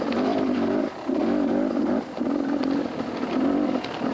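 Mini bike's small engine revving as it rides a bush trail, the throttle eased off briefly three times, with a few knocks and clatters from the ride.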